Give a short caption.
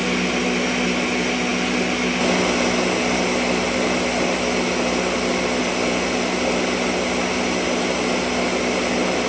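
Ninja countertop blender motor running at full speed, blending grated cheese and pasta water into a sauce.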